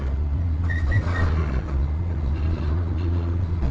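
Running noise of a JR 103-series electric train, heard on board: a steady low rumble from its MT55 traction motors and wheels on the rails.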